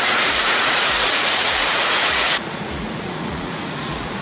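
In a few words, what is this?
jet engine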